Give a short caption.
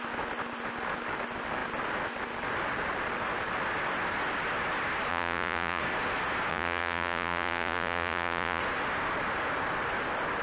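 Loud, steady rush of wind and propeller noise heard from a camera mounted on a flying ParkZone T-28 Trojan electric RC airplane, with a faint steady whine underneath.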